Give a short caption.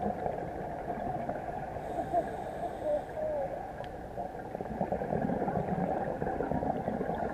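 Underwater ambience picked up by a diving camera.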